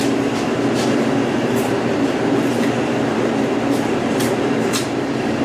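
Steady mechanical hum of a walk-in cooler's refrigeration unit running, with light sharp clicks about once a second.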